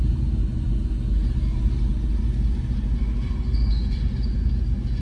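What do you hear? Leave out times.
Car idling at a standstill, heard from inside the cabin as a steady low hum.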